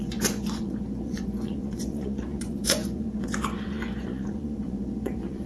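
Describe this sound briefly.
A person chewing a waffle spread with peanut butter.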